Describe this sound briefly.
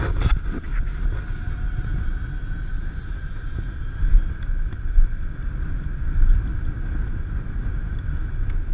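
A 1000 W 48 V electric bicycle motor whining steadily under throttle at speed, over a constant low rumble of wind on the camera's microphone.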